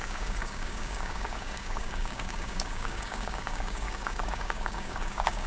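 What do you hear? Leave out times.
Broth with fish pieces simmering briskly in a small black square pot over a tabletop burner: a steady bubbling with fine crackles, over a low steady hum.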